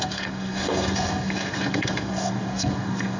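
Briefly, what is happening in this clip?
Plastic push-pin fasteners of an Akasa CPU heatsink clicking as they are pressed down into the motherboard holes, with light knocks and rattles from the hand on the cooler. About five sharper clicks stand out, over a faint steady hum. One pin had not locked and is being pushed again.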